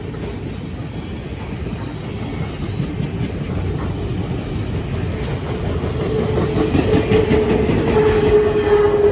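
Long freight train of empty flatcars rolling past at speed: continuous rumble and clatter of steel wheels on the rails, growing a little louder. A steady single tone joins in about five and a half seconds in and strengthens toward the end.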